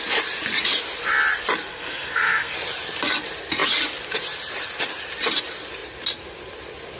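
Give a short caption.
A steel spoon stirring tomatoes, onions and green chillies frying in oil in a pressure cooker, with irregular clinks and scrapes against the pot over a soft sizzle.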